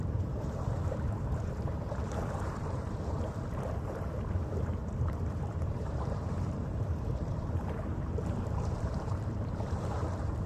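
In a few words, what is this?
waves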